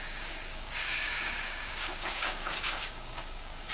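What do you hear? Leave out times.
Sheets of paper and envelopes rustling and crinkling as they are picked up, leafed through and dropped back on a pile, with scattered soft clicks and taps at irregular moments.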